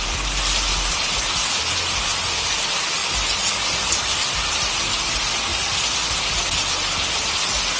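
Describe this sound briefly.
Steady rain sound, a continuous even hiss flecked with fine ticks of drops: the rain track that subliminal audios use to cover their affirmations.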